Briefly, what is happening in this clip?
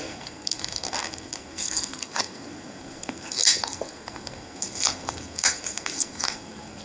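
A small card-and-plastic packet, the packaging of the meter's battery cell, being torn and peeled open by hand. It makes a string of short crackling rips and clicks.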